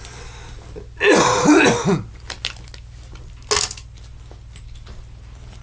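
A man coughing and clearing his throat: one loud, harsh fit about one and a half seconds in, then a shorter cough about three and a half seconds in.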